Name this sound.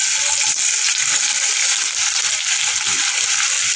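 frying onions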